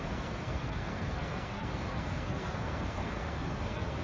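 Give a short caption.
Steady rushing of a very large waterfall, Niagara's Horseshoe Falls, heard from the brink: a dense, even wash of water noise, heaviest in the low end.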